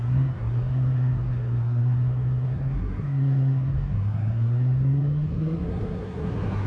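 Street traffic with a vehicle engine running close by: a steady low hum, then rising in pitch over the last few seconds as a vehicle accelerates.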